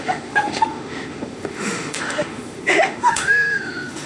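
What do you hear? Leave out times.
Soft laughter and short bits of voice.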